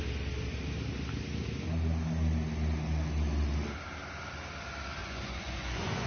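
Diesel truck engines pulling loaded trucks through an uphill bend, heard in short segments that change about every two seconds. The loudest is a deep, steady engine drone in the middle.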